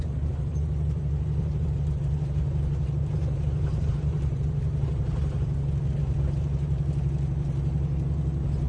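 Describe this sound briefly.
Semi truck's diesel engine droning steadily while driving, heard inside the cab.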